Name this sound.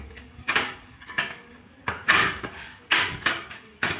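angle grinder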